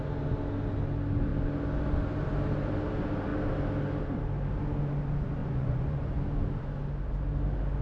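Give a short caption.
A motor vehicle's engine running steadily nearby: an even, low-pitched hum with several steady tones.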